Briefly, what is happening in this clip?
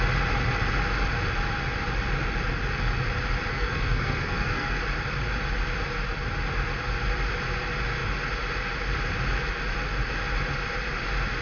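Engine of a Peugeot Vivacity 50cc scooter, derestricted with a changed variator and rollers, running steadily while riding.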